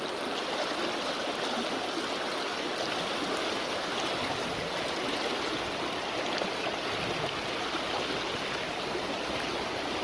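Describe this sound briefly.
Shallow river rushing over rocks, a steady roar of moving water.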